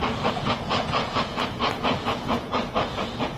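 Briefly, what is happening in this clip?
BR Standard Class 4MT 4-6-0 No. 75078 working hard.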